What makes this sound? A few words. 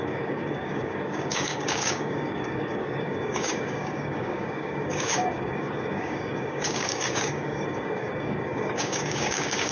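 plastic wrapper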